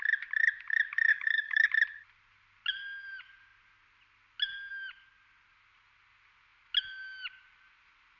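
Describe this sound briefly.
Male black woodpecker calling.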